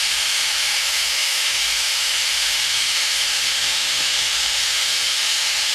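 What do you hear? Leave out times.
Gas torch flame hissing steadily as it is held on a flat steel bar.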